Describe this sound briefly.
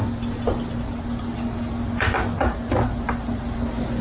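Hand tools and small parts being handled and set down: a scattering of short clicks and knocks.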